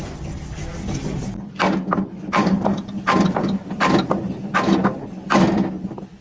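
A run of sharp knocks, roughly two a second, beginning a little under two seconds in, over a steady low hum.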